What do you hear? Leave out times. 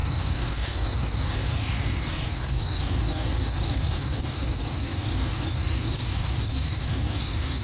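A steady, unbroken high-pitched insect drone of one tone, over a low outdoor rumble.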